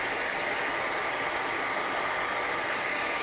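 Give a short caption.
Handheld hair dryer with a diffuser attachment running steadily as it dries curly hair.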